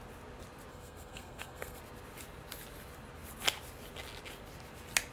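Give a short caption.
Light rustling and scattered small clicks from a printed paper sheet being held up and handled, over a steady low room hum.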